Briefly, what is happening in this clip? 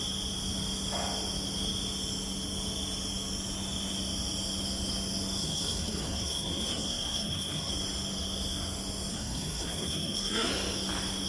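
Night-time insects chirring in a steady, even, high-pitched chorus over a low steady hum.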